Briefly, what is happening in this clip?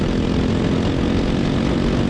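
Racing kart engine running under way at steady, high revs.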